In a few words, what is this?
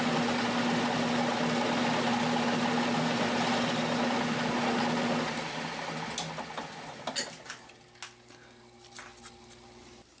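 lathe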